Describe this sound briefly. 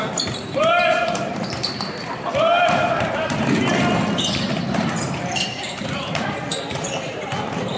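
Basketball bouncing on a hardwood gym floor during play, mixed with voices calling out, all echoing in a large gym.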